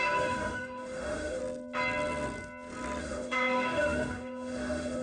Rue de l'Église, Manou, France - Manou - Église St-Pierre de Manou
Manou (Eure-et-Loir)
Église St-Pierre de Manou
La volée manuelle
Centre-Val de Loire, France métropolitaine, France, 14 November